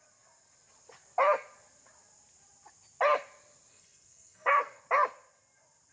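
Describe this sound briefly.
A beagle-type hound barking as it trails by scent.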